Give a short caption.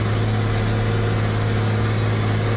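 International Harvester 1255 tractor's six-cylinder diesel engine running steadily at road speed, heard from the driver's seat: a constant low drone with road and wind noise over it, unchanging throughout.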